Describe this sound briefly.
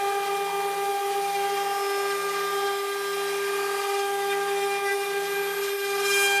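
CNC mould engraving machine's spindle running with a steady high-pitched whine and overtones while its cutter mills a clamped workpiece.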